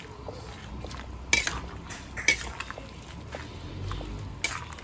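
A utensil stirring soup and shredded cabbage in a large metal pot, with three sharp knocks of the utensil against the pot, at about one and a half, two and a half and four and a half seconds in.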